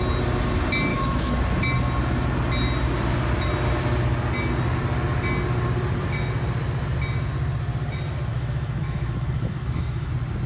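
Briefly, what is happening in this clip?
A diesel train running past on the line with a steady low rumble.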